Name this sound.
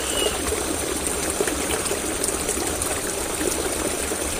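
water trickle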